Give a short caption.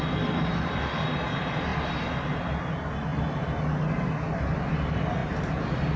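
Steady outdoor background rumble with a low hum and no distinct events, the kind of mixed city noise of traffic and distant engines.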